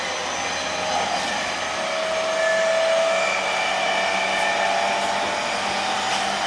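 Inside a moving E231-series electric commuter train: the traction motors and inverter whine in several faint tones that edge slightly upward in pitch, over the steady rolling noise of wheels on rail.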